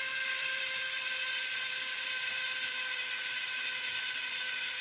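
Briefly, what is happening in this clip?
Small 3.7-volt coreless electric motor driving a plastic propeller.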